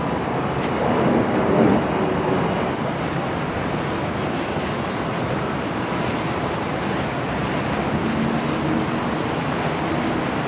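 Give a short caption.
Steady wind and water noise.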